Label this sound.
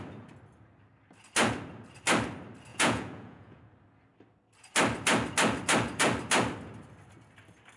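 naval gun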